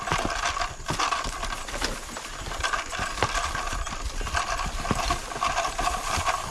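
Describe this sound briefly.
Horses' hooves clip-clopping on a stony, muddy trail: an irregular run of sharp knocks.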